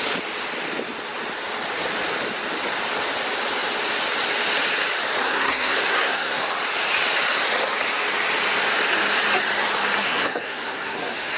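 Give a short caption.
Steady rushing hiss of storm wind and rain.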